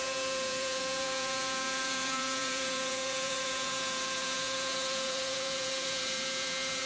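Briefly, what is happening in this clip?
Spindle of a 2015 KOMO XL 524 four-axis CNC router running with a steady high whine of several pitches over a constant rush of noise as the head travels along an aluminium extrusion, milling it.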